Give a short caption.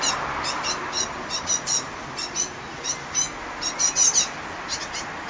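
Great tit fledglings begging: quick runs of thin, high-pitched calls, repeated over and over in short bursts.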